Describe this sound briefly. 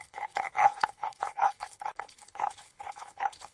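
Electric mixer grinder running, grinding minced chicken into a fine paste, with a fast rattling pulse over a steady motor tone.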